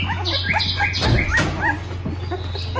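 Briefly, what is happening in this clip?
Newborn Australian Shepherd puppies squeaking while they nurse, many short rising squeaks overlapping one another over a steady low hum.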